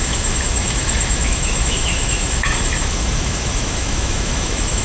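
Outdoor forest ambience: a steady high-pitched insect drone over a low rumble, with a few faint bird chirps and one sharp click about two and a half seconds in.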